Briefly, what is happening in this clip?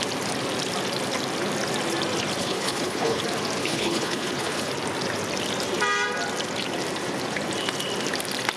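Steady roadside traffic noise.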